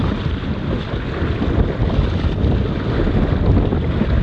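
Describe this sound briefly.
Sea water rushing and splashing along the lee side of a sailing yacht's hull as it sails heeled hard over, with wind buffeting the microphone.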